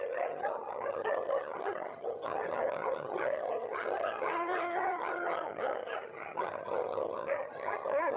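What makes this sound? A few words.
dogs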